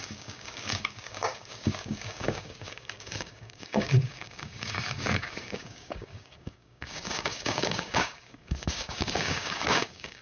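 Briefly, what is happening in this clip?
Plastic shrink-wrap being torn and peeled off a vinyl LP jacket, crinkling in irregular bursts with a few louder rips.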